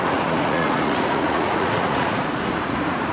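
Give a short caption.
Roadside traffic noise.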